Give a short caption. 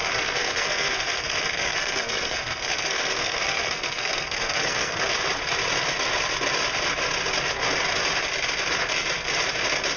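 SunChips compostable chip bag of plant-based PLA plastic being crinkled and squeezed in the hands, a dense continuous crackling.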